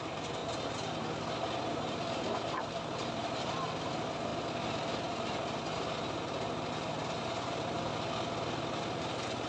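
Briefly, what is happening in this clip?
Homemade engine-driven circular saw bench ripping a lamtoro (leucaena) log. The engine runs steadily throughout.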